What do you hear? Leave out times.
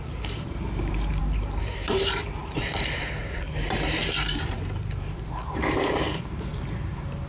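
Metal spoon clinking and scraping against a stainless steel plate and bowl: scattered separate clicks and short scrapes.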